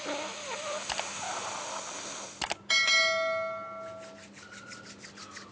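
Ujjayi pranayama breathing, a long noisy breath through a narrowed throat, for about three seconds. Then two quick clicks and a bell-like chime that rings out and fades over about a second and a half.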